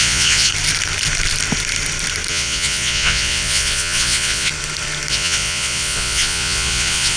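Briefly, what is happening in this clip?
A sled being towed over snow.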